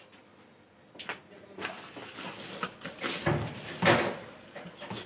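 Plastic bag crinkling and rustling around a glass jar as its screw lid is turned and the jar is picked up, loudest about three to three and a half seconds in.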